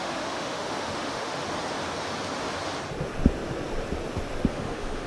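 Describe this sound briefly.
Shallow river rushing steadily over rocks.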